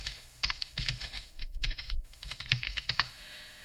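Computer keyboard typing: a quick run of keystrokes entering a line of text, stopping about three seconds in.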